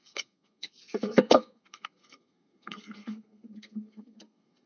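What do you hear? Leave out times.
Dried chickpeas pouring from a bag through a rolled-paper funnel into a plastic water bottle.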